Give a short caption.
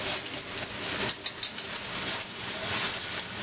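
Egg deep-frying in very hot oil in a wok: a steady, dense sizzle full of small crackles as the oil spits around the puffed-up egg.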